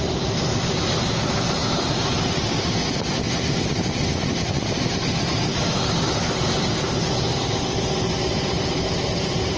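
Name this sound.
diesel locomotive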